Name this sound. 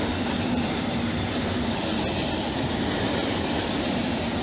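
freight train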